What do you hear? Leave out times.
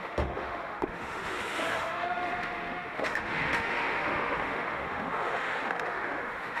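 Ice hockey skate blades scraping and carving across the ice during play, with sharp clacks of sticks and puck scattered throughout.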